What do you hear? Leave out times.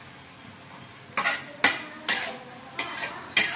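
Water spinach stir-frying in a wok with a steady sizzle.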